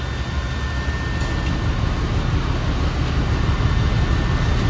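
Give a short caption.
Arc welding on a car's exhaust pipe.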